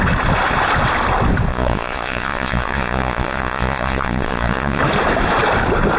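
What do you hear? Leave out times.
Wind buffeting the microphone over water sloshing against a kayak's hull, a steady rough rumble with irregular louder surges.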